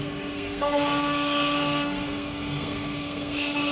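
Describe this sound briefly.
Acctek AKM1530C1 ATC CNC router running with a steady spindle whine.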